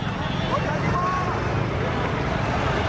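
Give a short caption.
Busy city street: motor traffic running under a babble of crowd voices.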